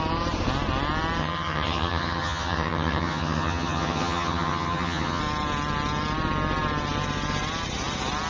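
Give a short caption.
Engine-driven home-built circular saw bench ripping teak planks: the blade's whine keeps dipping and rising in pitch as the wood is pushed through and the load changes, over the engine's steady running.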